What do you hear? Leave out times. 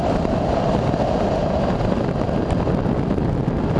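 Airflow rushing over the microphone of a camera riding aboard a radio-controlled sailplane in flight: a steady roar of wind.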